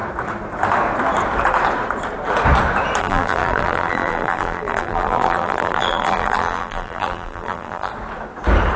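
Table tennis balls clicking off bats and tables from rallies on several tables, ringing in a large hall, with a couple of dull thuds.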